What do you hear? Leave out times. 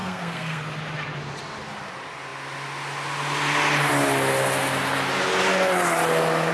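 Cars driving hard through a track corner.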